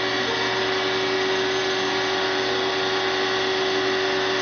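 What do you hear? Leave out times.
Surface grinder running with its wheel spinning and the table traversing under power, giving a steady machine hum with several held tones.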